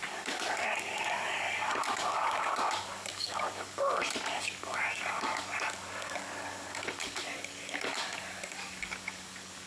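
AM talk radio received faintly, its voices muffled and unintelligible under irregular clicks and crackle of static, with a low steady hum.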